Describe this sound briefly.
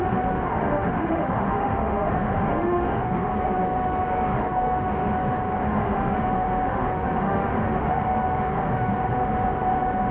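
Sapporo Municipal Subway 9000 series rubber-tyred train with Hitachi IGBT VVVF traction equipment running at a steady speed through the tunnel: an even, loud rumble with a steady whine that holds one pitch.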